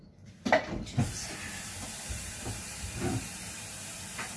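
A couple of knocks, then a kitchen tap turned on about a second in and running steadily as water fills a measuring cup.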